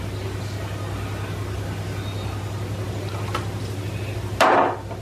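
A steady low hum throughout, with a few faint taps and one louder sharp knock about four and a half seconds in, as a paprika jar is shaken over a bowl of vegetables.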